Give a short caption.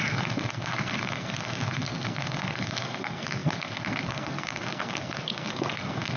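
Open wood campfire crackling with irregular sharp pops, and seafood sizzling on the wire grill above it.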